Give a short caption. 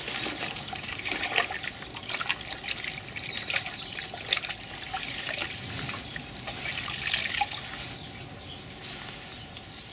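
Sponges being rinsed in a bucket of water and squeezed out: irregular splashing, sloshing and dripping of water into the bucket.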